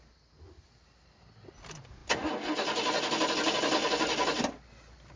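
A car's engine is turned over by its starter for a couple of seconds after a click of the key, then stops abruptly without settling into an idle. Near the end it is cranked again.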